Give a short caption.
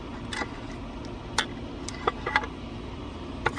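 A few sharp plastic clicks from a GFCI outlet being reset in an outdoor weatherproof box.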